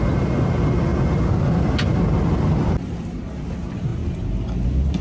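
Steady drone of an airliner cabin in flight, with one sharp click about two seconds in. About three seconds in it cuts to quieter jet-bridge ambience with a few faint light ticks.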